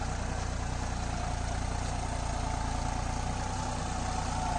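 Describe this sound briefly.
Deutz-Fahr Agromaxx 4055E tractor's diesel engine running steadily at a constant speed.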